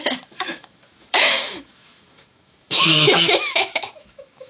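A girl coughing: a short cough about a second in, then a louder, voiced cough about three seconds in.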